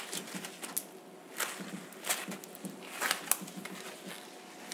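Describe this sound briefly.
Gloved hands pressing and folding a slab of hot candy sugar on a granite cooling table, making irregular soft sticky clicks, smacks and small knocks.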